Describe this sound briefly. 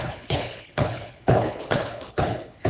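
Gloved fists punching a reflex ball on a cord from a headband.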